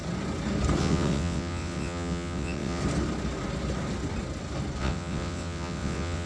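Vehicle driving over a rough dirt track: a steady low engine and road rumble with knocks and rattles from the body and load. It cuts in abruptly just after the start.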